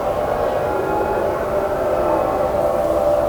Hotel Jardins de la Koutoubia, Marrakesh, Marroko - early morning prayers
chants from very distant prayers early in the morning, recorded with Sony PCM-D100 with built-in microphones
Morocco, 25 November 2018, 05:28